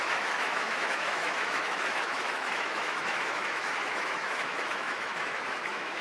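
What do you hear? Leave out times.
Crowd applauding: dense, steady clapping that slowly dies away.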